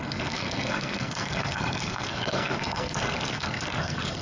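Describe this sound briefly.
Foamy liquid soap scooped up in a plastic tub and poured back into a plastic basin in a thin stream, with irregular splashing and dripping and a few light plastic clicks.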